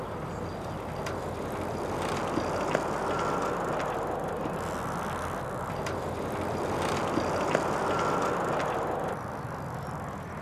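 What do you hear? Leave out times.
Bicycles rolling along a paved road.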